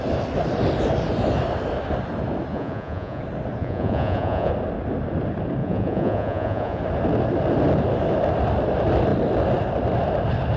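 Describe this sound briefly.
Airbus A320's twin jet engines at takeoff thrust, a steady roar through the takeoff roll and climb-out, with strong crosswind buffeting the microphone.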